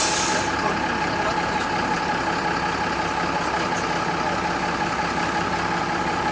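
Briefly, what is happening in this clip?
Minibus engine running, heard from inside the cabin as it drives through floodwater.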